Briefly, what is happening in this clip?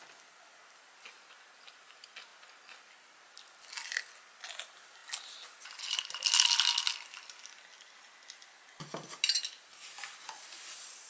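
Ceramic plate, fork and knife and a glass mug being gathered up from a table: scattered clinks and taps of cutlery and dishes.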